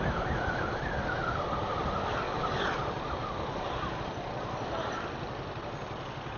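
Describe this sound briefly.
Motorcycle engine running while riding through town traffic.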